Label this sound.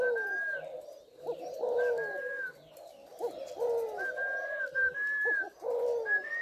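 dove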